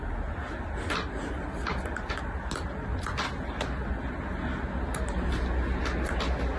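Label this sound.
sign language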